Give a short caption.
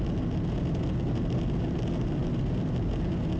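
Steady in-flight cabin noise of a Boeing 737: a constant low rumble of its jet engines and the rush of air over the fuselage, heard from a window seat inside the cabin.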